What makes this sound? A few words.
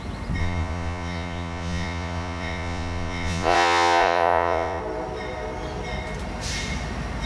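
train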